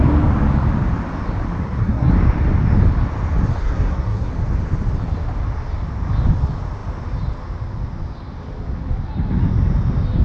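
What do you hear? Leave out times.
Urban street ambience with a steady low rumble of wind on the microphone.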